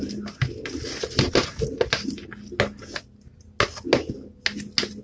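Knife cutting through baked macaroni and cheese, scraping and clicking against the baking pan: a string of short, sharp clicks and scrapes.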